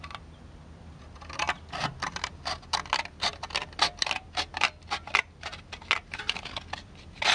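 Scissors cutting thin galvanized sheet metal: a quick, irregular run of sharp metallic snips and clicks that starts about one and a half seconds in.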